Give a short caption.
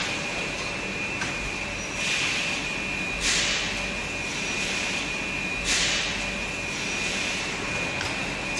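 Fully automatic shrink-wrap packing machine for water bottles running.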